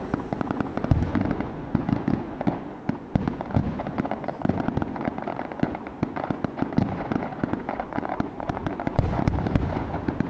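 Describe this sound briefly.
Fireworks display: a continuous, dense barrage of sharp bangs and crackling from bursting shells, with no pause.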